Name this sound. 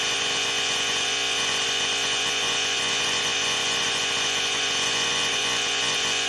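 floodwater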